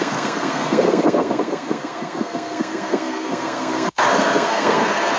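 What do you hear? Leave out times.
A boat's outboard motor running steadily at a constant pitch, with a rushing haze of wind and water.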